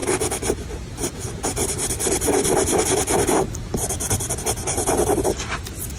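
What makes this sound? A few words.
coloured pencil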